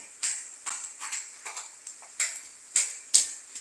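A handful of soft, irregular clicks and taps, about eight in four seconds, over quiet room tone.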